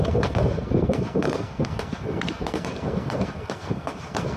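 Aerial fireworks going off in quick succession: a loud bang at the start, then a dense run of sharp cracks and pops over rumbling booms.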